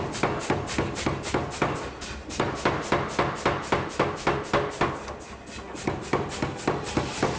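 Power hammer striking a hot, drilled Damascus steel billet in a steady run of about five blows a second, flattening it down. The blows lighten for a moment a little past halfway, then pick up again.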